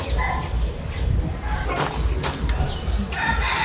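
A rooster crowing, one drawn-out call starting near the end. Before it come two sharp clicks about one and a half seconds in, from screwdriver work on the scooter's plastic cowl.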